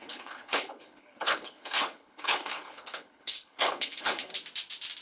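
Homemade Rube Goldberg chain-reaction machine starting to run: an irregular string of sharp clicks, clacks and knocks as its parts trip one another, coming faster in the second half, with a thin high ring over the last couple of seconds.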